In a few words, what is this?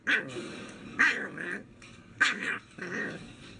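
dog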